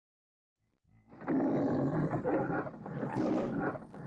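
A lion's roar for a parody of the MGM lion logo, starting about a second in and running as two long, loud roars with a short dip between.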